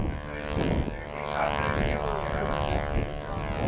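Propeller biplane's piston engine running steadily overhead, a continuous many-toned drone, with wind buffeting the microphone.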